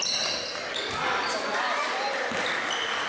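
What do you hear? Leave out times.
Live basketball game in an echoing gym: the ball bouncing on the hardwood and sneakers squeaking, over a steady mix of voices from players and spectators.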